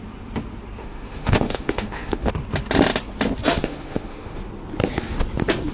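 Handling noise: a string of sharp clicks and knocks with a short rustle, the loudest knock about one and a half seconds in and a rustle around three seconds in.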